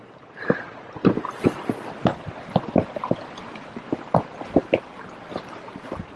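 Small mountain stream trickling and gurgling over rocks, with irregular crunching footsteps in fresh snow.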